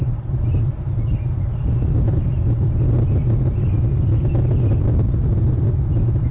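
Loud, steady low rumble of wind buffeting an outdoor camera microphone, with faint short high chirps every second or so.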